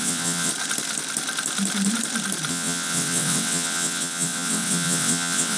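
Miniature Little Angel hit-and-miss model engine (half-inch bore, Hall-effect spark ignition, lamp-oil fuel) running steadily, a fast, even run of sharp exhaust beats. With its hit-and-miss governor not yet connected, it fires on every cycle instead of coasting between firings.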